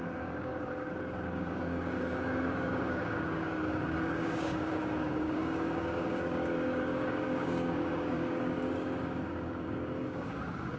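Motorboat engine running at a steady pitch over a rushing noise, its note fading away about ten and a half seconds in.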